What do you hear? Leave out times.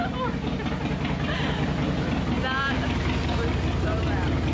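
Cruiser motorcycle engine running loud in a garage just after being started, with a deep steady rumble.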